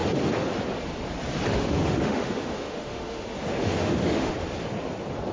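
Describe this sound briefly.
Sea waves breaking on the shore.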